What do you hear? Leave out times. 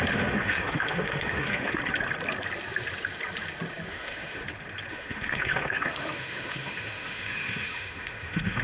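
Scuba diver breathing through a regulator underwater: exhaled bubbles gurgle out in a burst with each breath, about six breaths in a steady rhythm, with quieter gaps between them.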